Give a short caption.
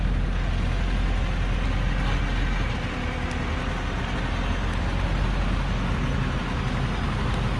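Loaded Hoa Mai logging truck's diesel engine running steadily under load, growing slowly fainter as the truck pulls away.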